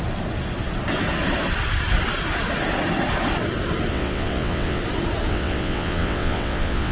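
Steam jetting from volcanic sulphur fumaroles, a steady hiss over a low rumble, growing a little louder near the end.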